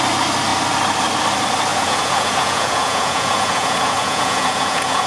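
2010 Jeep Liberty engine running under the open hood, with a steady squeal from the water pump's bearing. This is the sign of a failing water pump bearing; the pulley wobbles and the pump needs replacing.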